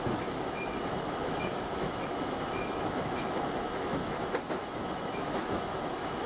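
An R32 subway car running along the track, heard from inside the car: a steady rumble of wheels on rail, with one sharp knock about four and a half seconds in.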